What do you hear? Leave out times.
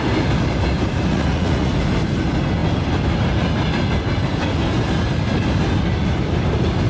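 Battery-powered toy high-speed passenger train running around its plastic track: a steady clatter of motor and wheels.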